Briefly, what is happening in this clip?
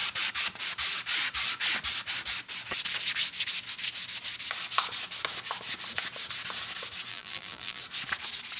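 Sandpaper rubbed quickly back and forth along a bare wooden sickle handle, a steady run of rapid hand-sanding strokes.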